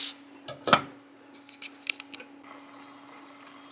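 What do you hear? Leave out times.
Wooden spoon stirring and scraping sauce in a cast-iron skillet.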